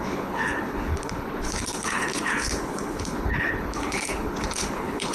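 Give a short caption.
Paper banknotes rustling and crackling as they are handled in cloth gloves.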